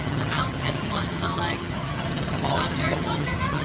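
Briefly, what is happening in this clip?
Small gasoline engines of ride-on race cars running on a track, a steady low drone under people talking.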